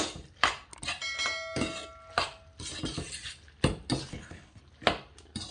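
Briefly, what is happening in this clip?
A metal fork stirs and tosses spaghetti with lardons in a stainless steel pan, clinking and scraping irregularly against the pan.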